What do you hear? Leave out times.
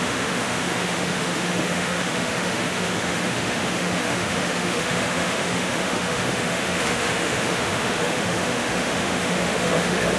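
Steady rush of running water in a rocky forest stream.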